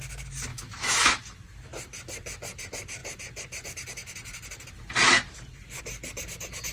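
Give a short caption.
Paper blending stump rubbing over graphite on sketch paper, a faint steady scratchy rubbing as the shading is worked out. Five short, louder scuffs break in at intervals.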